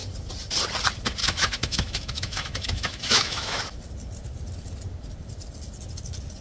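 Salt sprinkled by hand over tofu slices on a bamboo cutting board, the grains landing as a quick run of fine, faint ticks for about three seconds.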